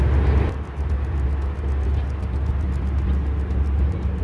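Jet airliner cabin noise in flight: a steady, loud low rumble of engines and airflow, heard from a seat inside the cabin. Under a second in, the sound becomes duller as the higher hiss drops away while the rumble carries on.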